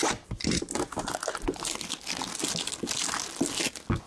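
Clear plastic shrink-wrap being torn and crumpled off a metal trading-card tin, a dense run of irregular crackles.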